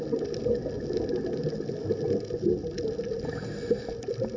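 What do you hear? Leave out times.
Scuba diver's regulator breathing heard underwater.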